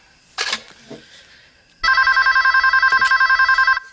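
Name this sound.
telephone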